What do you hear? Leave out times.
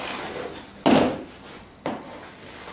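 Hands sliding and pressing over clothing on a person's back: a series of short swishing rubs at irregular intervals.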